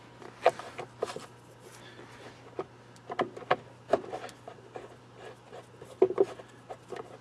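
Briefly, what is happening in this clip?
Scattered clicks, taps and rubbing of screws and plastic center-console trim being handled and fitted in a car.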